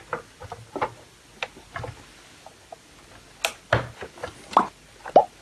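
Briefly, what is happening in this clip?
Cover plate of a Clatronic KM2718 stand mixer's gear housing being handled and pressed into place by hand.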